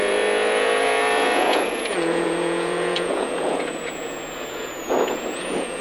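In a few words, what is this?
car engine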